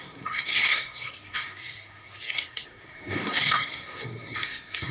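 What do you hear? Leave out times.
Soaked raw rice and roasted moong dal tipped and scraped by hand from a plastic bowl into milk in a bronze pot.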